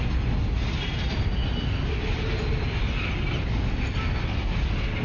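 Goods train of tank wagons rolling past on the rails, a steady loud rumble with faint high-pitched squeals now and then.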